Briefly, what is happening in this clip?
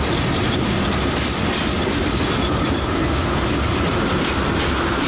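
Train cars rolling past close by, their wheels clacking steadily over rail joints.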